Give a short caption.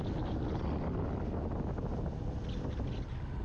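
Wind buffeting the microphone on a fast road-bike descent, a loud steady rumble. Brief thin whistling tones come and go over it.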